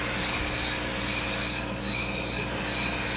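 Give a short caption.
Scale model 1802 Boulton and Watt bellcrank engine running slowly on compressed air: a regular, rhythmic rasping hiss of air and moving parts, with a thin steady high whistle under it.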